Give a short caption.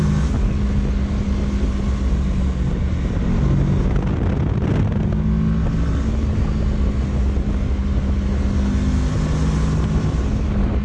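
Kawasaki Versys 650's parallel-twin engine running under way.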